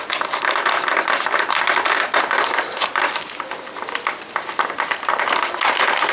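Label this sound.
handling noise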